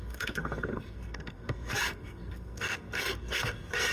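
Gloved hands scraping and rubbing across a wooden plank in a series of short strokes, clearing wood shavings from freshly drilled screw holes. A brief whir from a cordless drill comes about half a second in.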